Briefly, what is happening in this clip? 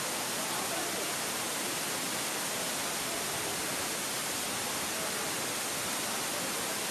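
A large waterfall cascading over stepped rock ledges: a loud, steady rush of falling water that does not change.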